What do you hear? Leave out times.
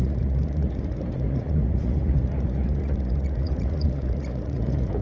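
Charter fishing boat's engine running steadily, a deep even hum.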